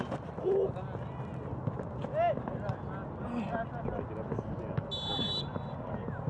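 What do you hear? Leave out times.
Youth soccer match sounds.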